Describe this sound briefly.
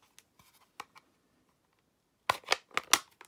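A few faint taps.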